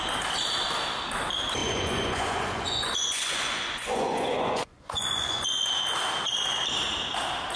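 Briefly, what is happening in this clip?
Table tennis ball being hit back and forth, each stroke off a racket and bounce on the table a sharp click with a short high ping, in uneven runs of rallying with pauses between points. The clicks carry a hall echo.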